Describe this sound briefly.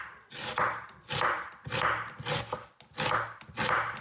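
Kitchen knife slicing spring onions on a wooden cutting board.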